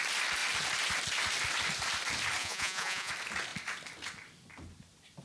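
Audience applauding, dense clapping that dies away about four seconds in.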